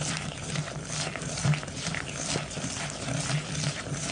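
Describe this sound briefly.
Silicone-coated whisk beating butter and sugar in a glass bowl: fast, continuous scraping and clicking of the wires against the glass.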